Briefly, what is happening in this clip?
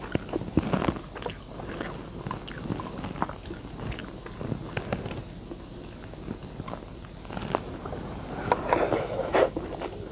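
A person chewing a mouthful of adobo and rice.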